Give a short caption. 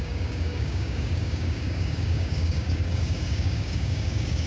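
Freight train of hopper wagons rolling past close by.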